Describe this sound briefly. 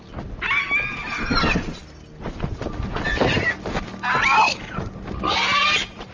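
A dragon's shrieks, sound-designed creature cries: about six high, piercing calls in a row, each bending in pitch.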